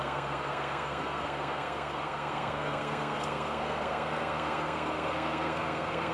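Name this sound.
car road noise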